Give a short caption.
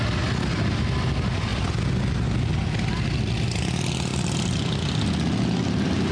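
Harley-Davidson V-twin motorcycles riding past one after another, engines loud and continuous, swelling as each bike goes by, with voices of onlookers underneath.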